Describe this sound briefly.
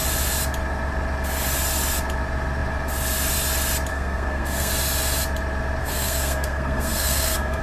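Airbrush spraying silver paint in short hissing bursts, again and again, as the trigger is pulled and released. Under it a steady electric motor hum with a constant whine runs without a break.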